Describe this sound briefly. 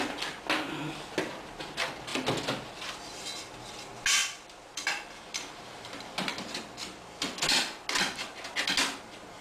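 Thin PVC ceiling tiles being flexed and pushed up into a suspended ceiling grid.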